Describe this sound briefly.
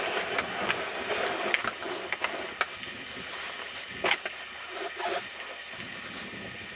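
Steady rustling and rattling handling noise from a hang glider being moved over snow by its control frame, with scattered sharp clicks and knocks.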